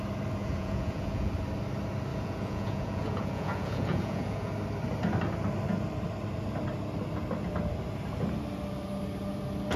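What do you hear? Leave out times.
Sany SY265C excavator's Cummins QSB6.7 diesel engine idling steadily. A few short knocks sound over it.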